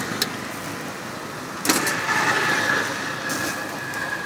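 Street ambience with motor traffic noise. About two seconds in it gets suddenly louder, and a steady high-pitched tone then holds for a couple of seconds.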